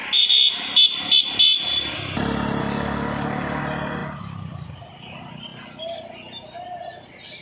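A vehicle horn gives a quick run of short high beeps, then an engine rumble swells and fades away over a couple of seconds as the vehicle passes. Birds chirp faintly afterwards.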